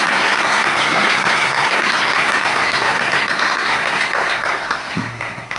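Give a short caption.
Audience applauding, many hands clapping densely.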